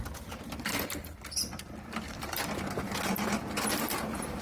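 Riding lawn mower running steadily as it is driven, with one sharp click about a second in and a few fainter ticks after it.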